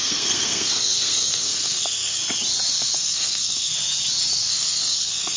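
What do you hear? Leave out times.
Steady high-pitched chorus of forest insects with a slowly wavering pitch, over faint scattered crackles of dry leaves underfoot.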